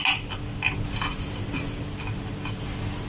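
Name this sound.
dishes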